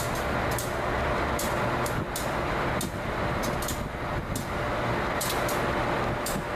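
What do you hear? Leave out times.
Amtrak diesel locomotive moving slowly through the rail yard, its engine a steady low rumble.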